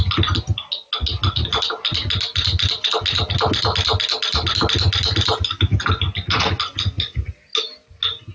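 A plastic spatula stirring blue pigment into melted clear soap base in a small heat-resistant glass beaker, clicking rapidly against the glass, several clicks a second. The stirring stops about seven seconds in, with a few scattered clicks after.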